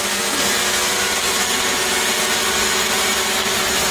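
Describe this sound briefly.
Quadcopter drone propellers running steadily, a whine at several fixed pitches over a rushing noise.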